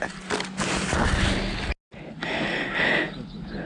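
Metal-bladed hand digging tool cutting and scraping into dry, crumbly soil as a hole is dug out, with loose earth crunching; the loudest scrape comes a little after a second in, and the sound breaks off briefly about halfway.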